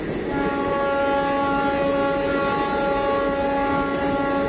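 Passenger train coaches running past at speed with a loud, steady rumble of wheels on rails. About half a second in, a long, steady horn blast starts and is held.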